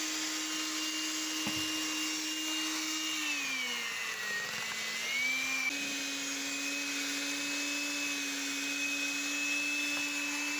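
Electric hand mixer running steadily, its beaters working thick cake batter as milk is added. Its motor hum and whine dip in pitch for about two seconds near the middle, then settle a little lower.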